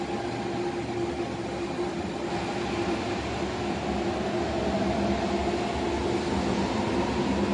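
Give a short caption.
MTR Airport Express A-Train electric multiple unit behind the platform screen doors, its motors whining over a steady hum.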